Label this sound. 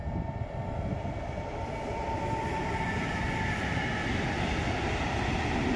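freight train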